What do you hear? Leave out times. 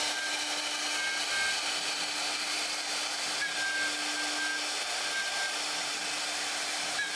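A three-spindle CNC wood router carving a decorative pattern into a wooden board: a steady, loud spindle-and-cutter noise.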